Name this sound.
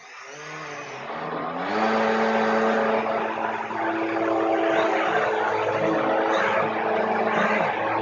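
RC hovercraft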